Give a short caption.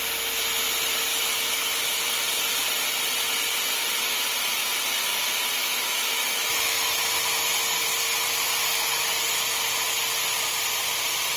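Corded circular saw spinning up and cutting through a wooden sheet with a steady high whine.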